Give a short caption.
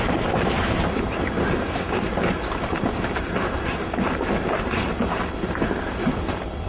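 Boots walking over loose stones and dry scrub.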